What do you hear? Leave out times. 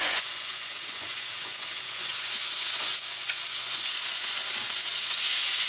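Raw chicken pieces sizzling as they fry in hot olive oil in a frying pan: a steady hiss that starts the moment the first piece goes in and holds as more pieces are laid in.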